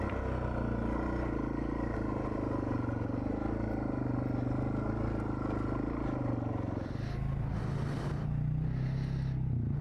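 Yamaha TW200's single-cylinder four-stroke engine running on a dirt trail, its pitch rising and falling with the throttle. About seven seconds in, the engine note settles to a steadier pitch, with two short bursts of hiss.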